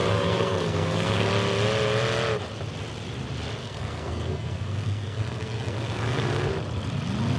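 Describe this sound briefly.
Several demolition derby cars' engines revving hard together, their pitch rising and falling, with the knocks of cars ramming one another.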